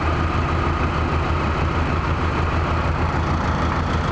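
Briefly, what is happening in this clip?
Airport ground-support vehicle's engine running steadily.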